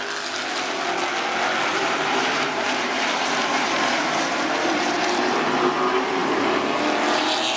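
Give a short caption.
A pack of Super Late Model stock cars running at racing speed, many V8 engines at once, their engine notes rising and falling as the cars sweep past.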